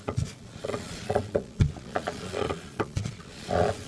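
Right front disc brake of a 1999 Honda Civic squeaking in short repeating groans, cyclic with the wheel's turn, as the wheel spins with the brake held lightly on. A few sharp knocks are mixed in.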